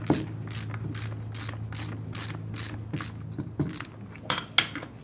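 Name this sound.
ratchet wrench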